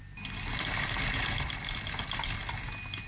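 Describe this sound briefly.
Electric track motors of a scratch-built RC CAT D6T bulldozer driving its rounded roller chains unloaded over a glued-on steel skid plate.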